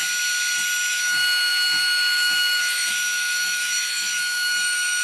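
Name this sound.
CNC router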